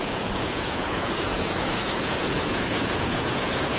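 Ocean surf breaking and washing against the boulders of a rock jetty, a steady rush that swells a little about two and a half seconds in, with wind buffeting the microphone.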